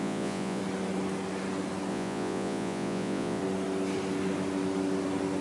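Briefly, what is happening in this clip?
Steady machinery hum: a low, even drone with a couple of higher tones over a hiss.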